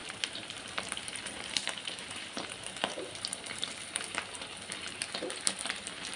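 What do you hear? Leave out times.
Pieces of ulen (pounded glutinous rice cake) deep-frying in hot oil in a wok: a steady sizzle with many small crackles. A metal spoon now and then stirs and prods the pieces in the oil.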